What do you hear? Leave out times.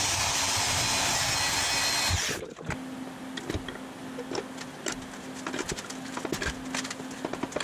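Metal lathe running steadily while turning a steel part: a loud, steady hum with a high hiss.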